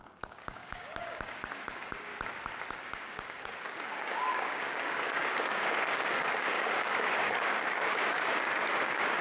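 Applause: one person clapping steadily close to the microphone, about five or six claps a second, then the crowd's applause swells and grows louder toward the end.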